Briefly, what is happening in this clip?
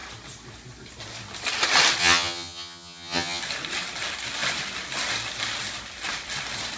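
A small dog moving about inside a cardboard box, its claws scratching and scuffing on the cardboard.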